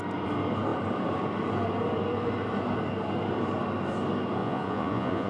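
Steady din of a busy indoor amusement arcade, a constant mix of ride and machine noise with a low hum.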